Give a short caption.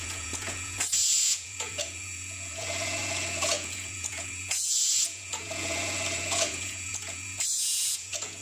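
Industrial button-sewing machine with a Smith SM SBF1 automatic button feeder, running repeated button-sewing cycles over a steady motor hum.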